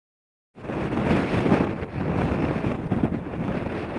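Brief silence, then strong, gusty wind buffeting the microphone on an exposed headland, with surf breaking in the background.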